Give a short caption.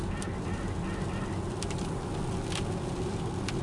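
A steady, loud low rumble with short honking calls several times through it and a few sharp clicks.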